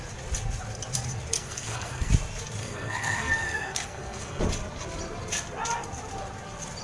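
A rooster crowing faintly, one call about three seconds in, against low background noise.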